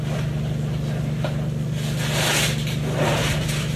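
A steady low electrical hum, with soft rustling from off to the side about halfway through and again at the very end.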